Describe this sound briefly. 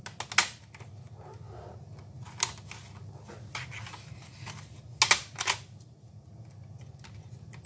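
Irregular clicks and knocks of a Dell Inspiron 15 5558's plastic case being handled and moved on the bench, the loudest a few pairs of sharp taps, over a steady low hum.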